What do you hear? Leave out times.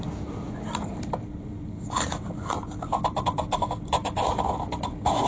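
Hard plastic toy capsule being handled and pressed between the hands: scattered light clicks and scrapes.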